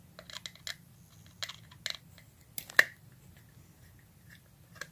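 Light clicks and taps of a 1/64 diecast model car on its plastic display base being handled and turned over, with one sharper click about three seconds in.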